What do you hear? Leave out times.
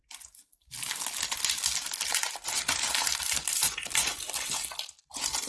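Sealed plastic packets of small crunchy sweets being squeezed and handled: the plastic crinkles and the packed pieces crunch inside.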